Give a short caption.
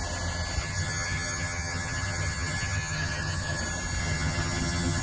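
Small toy helicopter's electric motors spinning its twin stacked rotors, a steady whir, held in the hand.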